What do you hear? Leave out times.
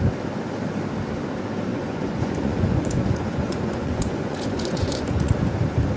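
Small plastic brick tiles clicking as fingers press them onto the studs of a brick-built 3x3x3 puzzle cube.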